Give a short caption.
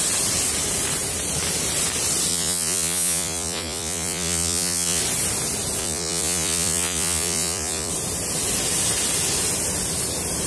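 Copy of a DeVilbiss GTi Pro spray gun spraying clear coat at about 2.7 to 2.8 bar, a steady hiss of atomising air.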